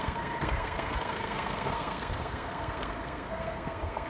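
Steady low rumble with a faint steady hum that fades near the end, like an engine running nearby.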